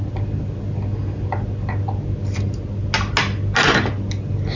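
Small metallic clicks and taps of watchmaker's tools and tiny parts on a mechanical watch movement. A few faint ticks build to a sharper click about four seconds in, followed by a short soft rustle near the end.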